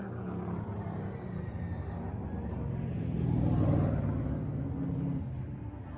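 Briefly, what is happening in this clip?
Race cars' engines at speed lapping a short oval track.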